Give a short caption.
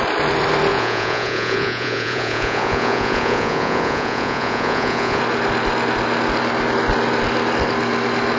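Milling machine running a 7/16-inch end mill through a light clearance pass in a metal plate, a steady machine hum and cutting noise.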